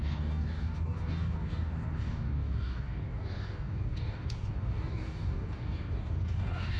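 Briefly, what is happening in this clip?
A heavy vehicle's engine running steadily with a low rumble, and a few light metallic clicks from bolts being refitted to the axle hub cover.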